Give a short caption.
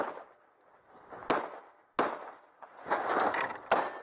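Semi-automatic pistol fired rapidly, shots coming in quick pairs and short strings with brief pauses between.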